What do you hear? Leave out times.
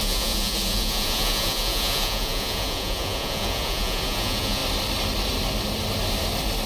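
Automatic car wash running: a steady, unbroken rush of spraying water and machinery.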